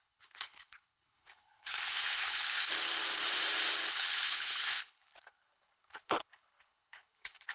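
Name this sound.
electric ratchet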